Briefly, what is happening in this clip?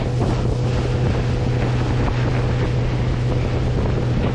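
The outboard motor of a 17-foot Bass Tracker bass boat speeds up.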